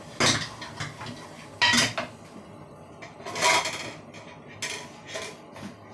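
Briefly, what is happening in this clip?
Kitchen dishes and utensils clattering on a counter.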